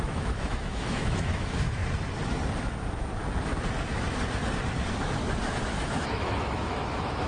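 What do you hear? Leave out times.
Wind rushing past an open car window at speed and buffeting the microphone, over road and car noise.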